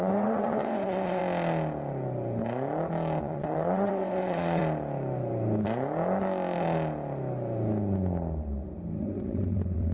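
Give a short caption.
A Volvo 740's four-cylinder engine, breathing through a side-exit exhaust, idles steadily.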